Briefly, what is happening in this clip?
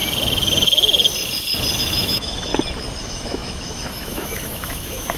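Night insects, crickets, chirping in steady repeating pulses that break off and change abruptly a few times, over faint rustling and occasional small clicks.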